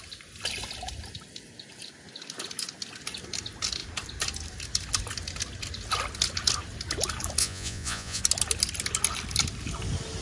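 Bare feet wading through shallow pond water, sloshing and splashing. The small splashes and drips come sparsely at first, then in a quick dense run from about three and a half seconds in.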